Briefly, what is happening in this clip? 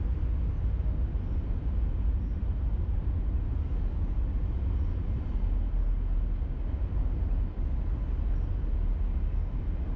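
A train crossing a steel railway bridge: a heavy, steady rumble.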